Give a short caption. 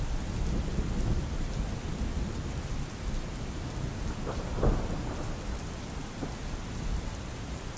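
Thunderstorm: steady rain with rolling thunder over it, several low rumbles that swell up suddenly.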